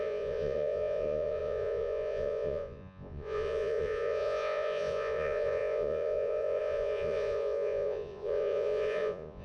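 Norfolk & Western 475 steam locomotive's whistle sounding a chord of several notes: a long blast of about three and a half seconds, a longer one of about five seconds, then a short blast near the end, each dropping slightly in pitch as it shuts off. A low rumble of the approaching train runs underneath.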